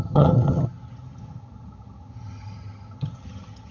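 A person's loud, short breath out, like a snort, close to the microphone, about half a second in, followed by faint handling sounds.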